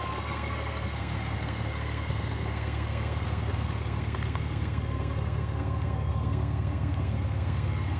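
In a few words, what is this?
motorcycle engine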